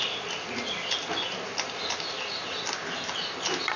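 Juvenile North American porcupine chewing leaves: scattered crisp clicks of its teeth on the foliage, with a sharp crunch near the end. Faint high chirping repeats throughout.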